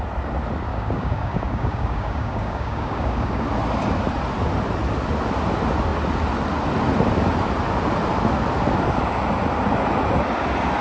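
Steady road traffic noise from cars on a city street, mixed with wind rushing over the microphone of a moving bicycle; a continuous noise that grows a little louder partway through.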